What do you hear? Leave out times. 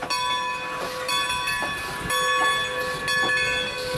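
Steam locomotive passing with a passenger train, its chime whistle blowing long, long, short, long (the grade-crossing signal).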